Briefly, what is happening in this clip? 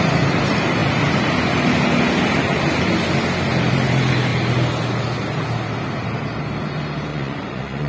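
Road traffic passing close by: motor scooters and small cars going by one after another, each swelling and fading as it passes.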